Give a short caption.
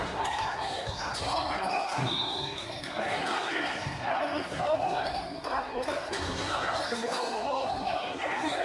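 Many voices of players and spectators talking and calling out indistinctly, echoing in a large gymnasium, with a basketball bouncing now and then on the hardwood court.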